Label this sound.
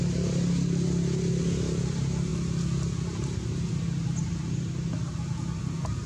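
engine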